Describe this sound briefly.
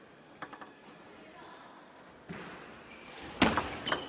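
Table tennis ball knocking off rackets and table in a fast rally.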